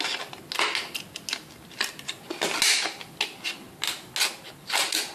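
Scissors snipping through the thin plastic of a drink bottle's neck, trimming it flush around the cap: a run of sharp, irregular clicks and crackles, sometimes two or three close together.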